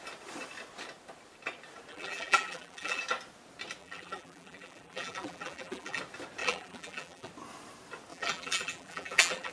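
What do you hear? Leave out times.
Allen key working a socket-head screw into a steel angle-iron guard at the base of a milling machine.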